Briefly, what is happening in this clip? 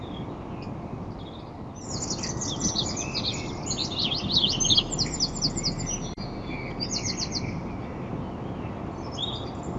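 Several birds chirping and singing, with quick, rapid-fire trills in clusters, over a steady background hiss.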